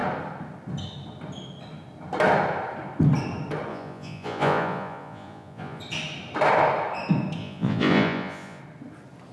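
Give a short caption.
Squash rally.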